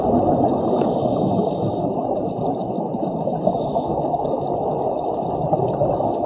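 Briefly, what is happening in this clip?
Muffled underwater sound picked up through a camera's dive housing.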